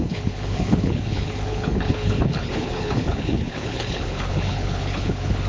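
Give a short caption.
Log truck's engine and hydraulic knuckleboom log loader running steadily as the grapple reaches into the truck and picks up a bundle of logs. A few light knocks come through the hum, and wind rumbles on the microphone.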